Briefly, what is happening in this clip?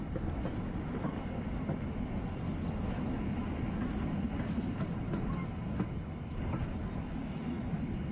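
Replica of Stephenson's Rocket steam locomotive running along the track, heard from its tender: a steady train noise with a quick, even clatter of wheels over the rails.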